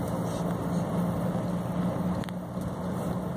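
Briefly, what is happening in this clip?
Steady engine drone and road noise of a moving road vehicle, heard from inside the cabin.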